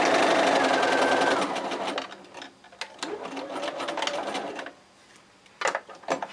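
Bernina sewing machine stitching a quarter-inch seam at speed, slowing and stopping about two seconds in. Then comes quiet handling of the fabric, with two sharp clicks near the end.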